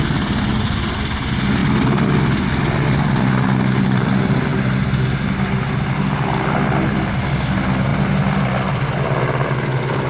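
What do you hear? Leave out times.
AgustaWestland AW101 helicopter's rotors and three turbine engines running at high power as it lifts off and climbs away.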